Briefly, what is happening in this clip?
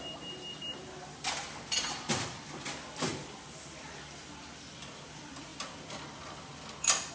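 Restaurant ambience: dishes and utensils clinking and knocking at irregular moments, with background voices and a steady low hum.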